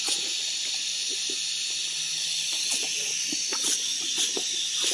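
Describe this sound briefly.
Garden hose spray nozzle hissing steadily as a jet of water shoots out, with scattered short clicks.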